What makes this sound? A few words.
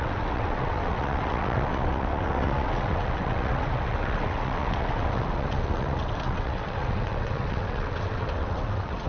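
electric scooter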